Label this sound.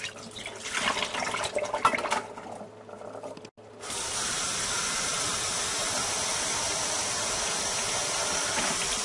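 water tap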